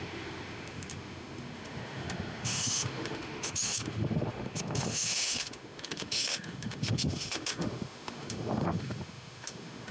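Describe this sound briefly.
Metal clicks and clinks of a socket tool working the bolts of a manual locking hub as it is bolted onto the front wheel hub.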